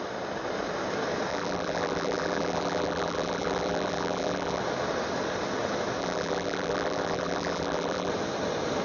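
Handheld gas torch burning with a steady hiss as its flame heats the metal blades of pruning shears to sterilise them. It grows a little louder about half a second in, then holds steady.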